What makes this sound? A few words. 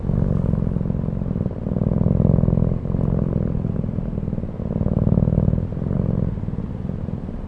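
cat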